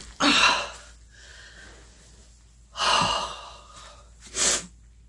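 A woman breathing while she cries: three short breaths, with quiet between them.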